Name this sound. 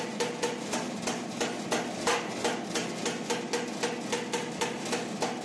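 hammer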